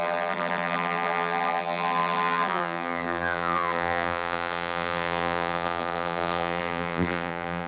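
DeWalt random orbital sander running with a steady pitched hum while sanding wood. About two and a half seconds in it is switched off and its pitch slides down as it spins to a stop. Underneath, the Nilfisk shop vacuum extracting through the sander's hose keeps up a steady rush, which dies away near the end.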